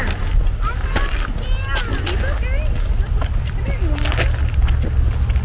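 Footsteps on a stony dirt trail: scattered scuffs and clicks of shoes on loose rock and gravel, over a steady low rumble.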